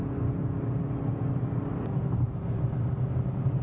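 Steady engine and tyre noise inside a car's cabin at motorway speed: a constant low drone over road hiss. There is a single brief click about two seconds in.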